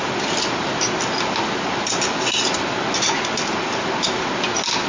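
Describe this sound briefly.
Glass microscope slides clinking and tapping against a glass jar and plastic containers as they are handled and tipped across.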